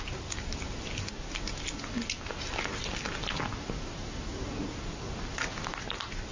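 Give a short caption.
A cat licking and chewing small pieces of raw beef: irregular sharp smacking clicks that come in two runs.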